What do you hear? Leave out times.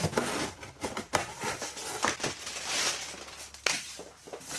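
Plastic wrapping and cardboard packaging being handled during unpacking: steady crinkling and rustling of plastic sheeting, with tearing and many small knocks and scrapes from cardboard flaps.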